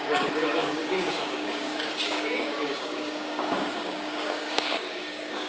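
Indistinct voices of people talking in a large hall, over a steady low hum, with one sharp click about four seconds in.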